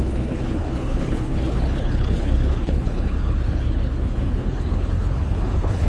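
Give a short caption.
Road traffic on a busy town road: a continuous low rumble of car and motor engines and tyres.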